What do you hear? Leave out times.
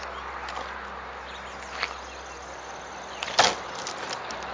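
Steady outdoor background noise broken by three short, sharp knocks.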